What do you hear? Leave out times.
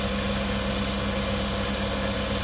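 Small benchtop metal lathe running steadily with a low hum while turning a brass bush.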